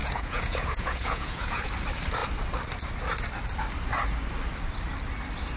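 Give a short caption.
A Doberman and a black dog play-fighting on grass.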